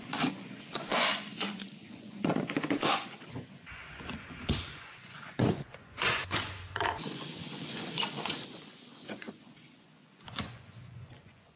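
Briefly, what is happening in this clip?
A string of clicks and knocks as a Festool Systainer case is unlatched and opened and the saw is taken out and handled.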